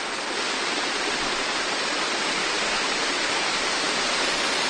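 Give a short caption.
Small forest waterfall cascading over mossy rocks into a pool, a steady, even rush of falling water.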